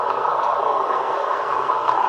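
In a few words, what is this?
model train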